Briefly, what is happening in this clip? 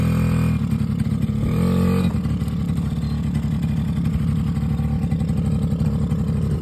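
Suzuki LT50's small 49cc two-stroke single-cylinder engine being started.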